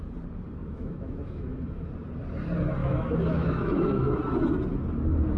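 Road traffic passing: a steady low rumble of engines and tyres that grows louder in the second half as motorcycles and then a bus go by.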